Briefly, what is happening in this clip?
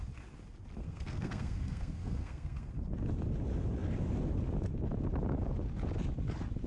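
Heavy wind buffeting an action camera's microphone during a fast ski run, with skis scraping over packed snow.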